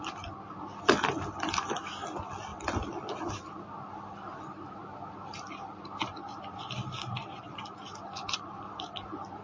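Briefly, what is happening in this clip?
Chunks of roasted edible clay knocking together and a woven plastic sack rustling as gloved hands handle the lumps: scattered sharp clicks now and then.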